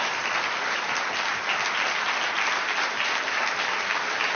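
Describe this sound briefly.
Large audience applauding steadily, many hands clapping at once to welcome a speaker.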